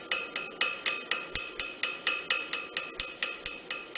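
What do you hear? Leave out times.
Hand hammer forging a red-hot steel knife blank on an anvil.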